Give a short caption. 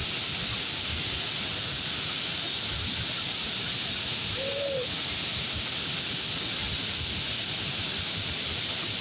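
Muddy floodwater rushing and cascading over rocks in a steady, unbroken hiss, brightest in the high range.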